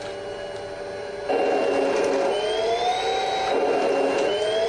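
Heng Long TK 6.0 sound unit in an RC Challenger 2 tank playing its simulated M1 Abrams gas-turbine engine sound through the tank's small speaker. A steady turbine whine gets louder about one and a half seconds in, then rises in pitch twice, dropping back in between.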